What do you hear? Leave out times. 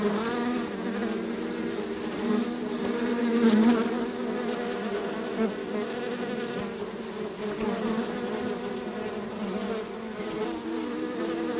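A swarm of bees buzzing: many wavering hums overlapping in a steady drone that swells in loudness now and then.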